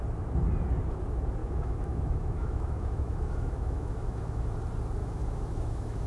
coal freighter shunting and freeing the water way from ice, in front of heating plant Klingenberg, ambience, crows, distant sounds from the power station
(Sony PCM D50, DPA4060)